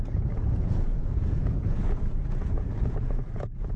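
Wind buffeting the microphone of a mountain bike rider's action camera at speed, under the rumble of tyres on a dirt trail and the bike rattling and clacking over bumps. The sound cuts out for a moment near the end.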